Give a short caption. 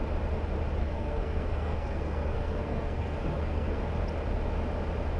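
Hummer H3 driving on a wet road, heard from inside the cabin: a steady low hum of engine and drivetrain under an even rush of road noise.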